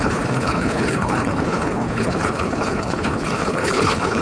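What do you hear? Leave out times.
Bike-share bicycle rolling along a city street over asphalt and cobblestones: steady tyre and road noise with a light, continuous rattle from the bike and a steady hum.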